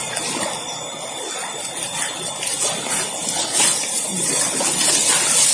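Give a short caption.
Swamp floodwater trickling and lapping steadily, with a few faint light clicks.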